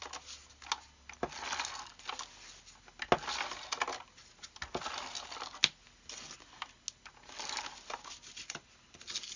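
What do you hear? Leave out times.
Scotch ATG 714 adhesive tape gun drawn across card stock in a series of short strokes, laying double-sided tape, with clicks and taps of the gun and card being handled in between.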